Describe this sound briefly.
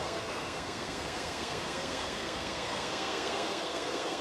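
A freight train led by a GE C40-9W diesel locomotive, its engine rumble growing louder as it approaches.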